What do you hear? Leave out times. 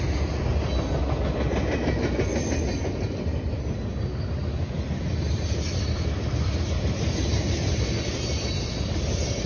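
Cars of a mixed freight train rolling past at close range: a steady rumble of steel wheels on the rails. Faint high wheel squeals come and go.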